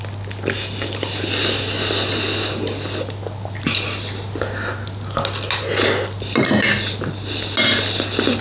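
Metal fork clinking and scraping against a ceramic bowl, with quiet chewing in between. The clinks come irregularly from a few seconds in; the loudest are about two-thirds of the way through.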